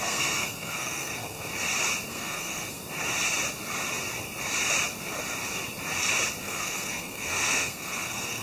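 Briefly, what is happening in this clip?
Hand saw cutting through a large maple log.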